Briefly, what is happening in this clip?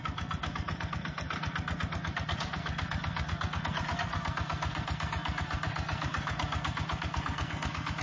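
Two-wheel walking tractor's single-cylinder diesel engine running steadily under load as it pulls a plough, growing steadily louder as it comes closer.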